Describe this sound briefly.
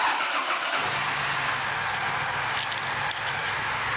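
A few faint clicks.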